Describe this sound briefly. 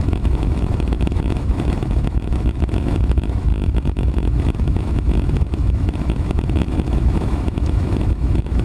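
Kawasaki motorcycle cruising at steady highway speed on a wet road: a steady low rumble of wind on the camera microphone with the engine's drone underneath.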